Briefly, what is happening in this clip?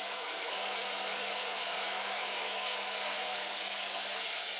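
Warrior W0506 combination belt-and-disc sander running steadily, a motor hum under the rush of the spinning belt and disc.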